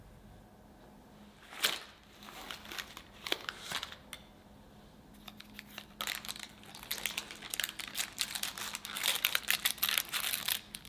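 Parchment baking paper crinkling and tearing as it is peeled away from a freshly baked sponge cake. There is a short spell of crackling, then a longer and denser one near the end.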